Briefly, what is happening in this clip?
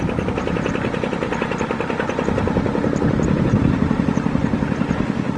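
Single-cylinder diesel engine of a Kubota two-wheel walking tractor running steadily under load as it tows a trailer of rice sacks, a fast, even chugging beat.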